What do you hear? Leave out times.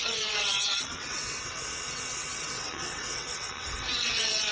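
Electric nail drill with a small bit grinding at the cuticle area of a hard-gel nail. It gives a high motor whine whose pitch wavers up and down as the bit is pressed on and eased off, in stretches with short lulls between them.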